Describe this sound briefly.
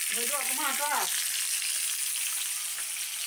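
Food frying in hot oil, a steady sizzle throughout, with short stretches of voices talking over it.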